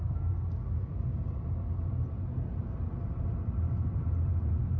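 Car driving along a road: a steady low rumble.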